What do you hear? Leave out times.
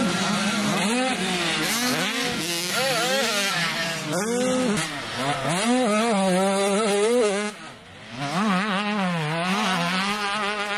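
Dirt bike engines revving hard on a motocross track, the pitch climbing and falling again and again with the throttle.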